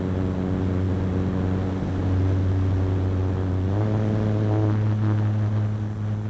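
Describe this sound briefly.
Nose-mounted motor and propeller of a radio-controlled ASW 28 model glider, heard close up from onboard: a steady pitched drone.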